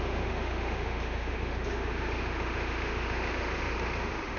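Pickup truck engine idling with a steady low hum that drops away near the end.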